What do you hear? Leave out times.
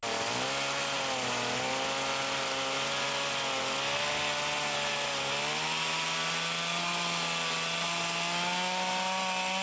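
Stihl two-stroke chainsaw running at high revs as it carves into wood, its pitch wavering with the load.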